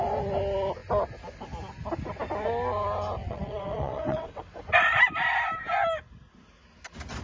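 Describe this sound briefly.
Several gamefowl roosters crowing one after another.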